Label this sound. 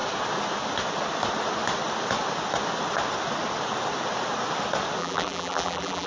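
sticks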